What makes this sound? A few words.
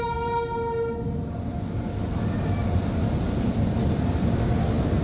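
train horn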